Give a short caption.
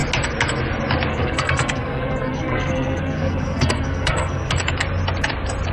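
Keystrokes on a computer keyboard.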